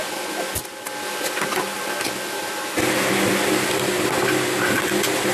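Light clicks and taps of printed circuit boards being handled on a wooden workbench. A steady hum sets in abruptly about two and a half seconds in.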